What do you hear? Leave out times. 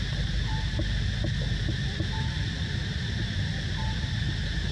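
Steady insect chorus, a continuous high buzzing at several pitches.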